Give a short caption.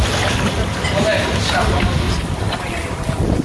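Small wooden tour boat under way on a river: a steady low rumble of the boat with wind on the microphone.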